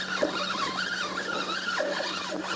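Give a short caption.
Spinning reel being cranked: a wavering mechanical whir that rises and falls with each turn of the handle as line is wound in against a small hooked pike.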